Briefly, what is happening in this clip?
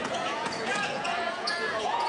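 Spectators' voices and chatter filling a gymnasium during a basketball game, with a basketball bouncing on the hardwood court.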